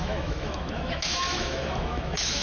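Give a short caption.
Steel HEMA training swords clashing in a fencing bout.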